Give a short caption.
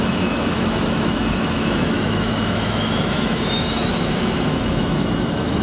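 Cirrus Vision Jet's single Williams FJ33 turbofan heard from inside the cabin.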